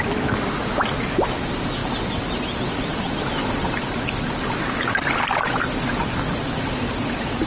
easy lapping of waves on the rocks-birds, White Sea, Russia - easy lapping of waves on the rocks-birds
Easy lapping of waves on the rocks-birds.
Легкий плеск волн о камни, на море полный штиль, в лесу поют птицы.
12 June